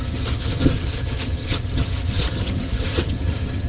wiping hands in towel
wiping-hands-in-towel, wiping-hands, towel, washing, bathroom